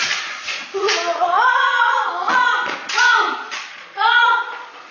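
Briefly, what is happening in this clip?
Boys' voices shouting and talking unintelligibly, broken by sharp knocks of hockey sticks on a ball and hard floor.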